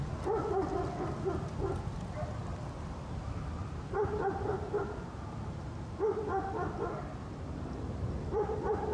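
A street dog barking in four short bursts of two to four barks each, over a steady low background noise.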